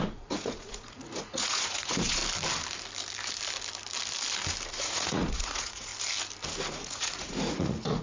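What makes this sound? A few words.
plastic wrap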